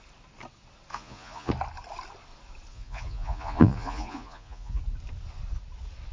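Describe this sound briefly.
Canoe being paddled: irregular splashing paddle strokes in the water.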